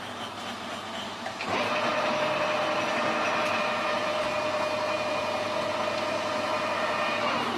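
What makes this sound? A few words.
lathe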